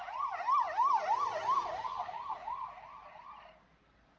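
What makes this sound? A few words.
siren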